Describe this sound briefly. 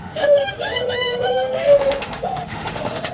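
A flock of Barbary doves (ringneck doves) cooing continuously, many birds' rolling coos overlapping.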